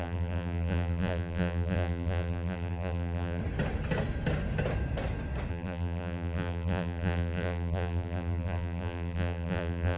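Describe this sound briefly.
Alaska Railroad freight train's open-top hopper cars rolling past: a steady low rumble with the repeated clatter of steel wheels over rail joints.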